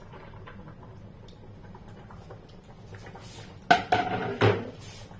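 Kitchenware clattering: a few sharp metallic clanks with brief ringing about four seconds in, after a quiet stretch.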